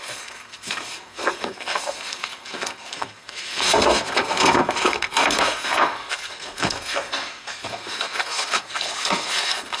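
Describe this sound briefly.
A car battery being lowered into its engine-bay tray and shifted into place by hand: an irregular run of knocks, clunks and scrapes of the battery case against the tray.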